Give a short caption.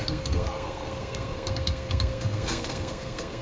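Typing on a slim low-profile computer keyboard: quick, irregular key clicks and taps in short runs with brief pauses, over a faint steady background tone.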